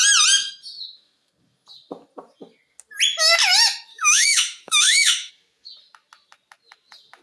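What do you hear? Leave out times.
Indian ringneck parakeet giving loud, shrill chirping calls in three short bouts, each note bending up and down in pitch. Between the bouts comes a quick run of faint clicks, and softer, lower chattering follows later.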